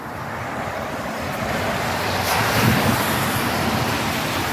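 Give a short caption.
Cars driving fast through deep floodwater, the tyres splashing and hissing through the water.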